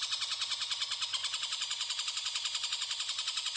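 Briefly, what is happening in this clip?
Oriental dollarbird (tengkek buto) giving a long, fast, harsh cackling chatter of rapidly repeated notes.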